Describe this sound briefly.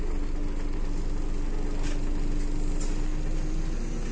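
Scania OmniCity city bus heard from inside the passenger cabin while under way: engine and driveline whine falling as the bus slows.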